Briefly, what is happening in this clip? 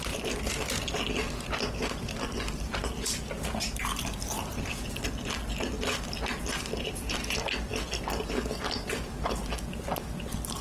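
A person chewing crunchy glazed Korean fried chicken (dakgangjeong), with many irregular crunches.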